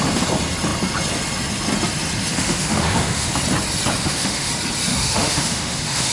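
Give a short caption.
Small saddle-tank steam locomotive, LMS 11243, an L&Y 'Pug', working with a brake van. Its regular exhaust chuffs grow louder as it approaches.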